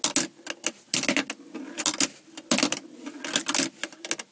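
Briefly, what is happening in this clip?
Sharp clicks and clattering of hard plastic Lego pieces, in bursts.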